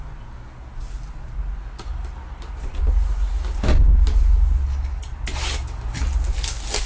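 Cardboard hobby box handled on a tabletop, with a heavy thump about three and a half seconds in as it is set down in front of the microphone, then the crinkle and crackle of its plastic shrink wrap being peeled off, and another thump near the end.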